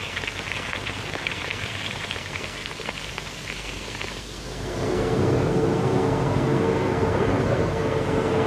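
A heavy vehicle engine comes in about four and a half seconds in and runs steadily: a low hum with a steady tone above it. Before that there is only a faint hiss with light crackling.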